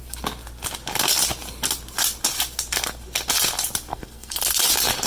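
Thin clear plastic card sleeve crinkling as fingers peel it open and work a trading card out, in a run of short crackles that grows louder about four and a half seconds in.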